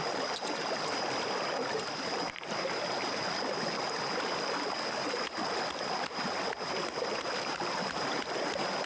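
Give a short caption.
Shallow stream rushing over rocks.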